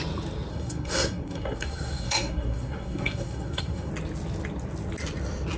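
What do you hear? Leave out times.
Close-up eating sounds at a table: chewing and wet mouth clicks while food is eaten by hand from plates.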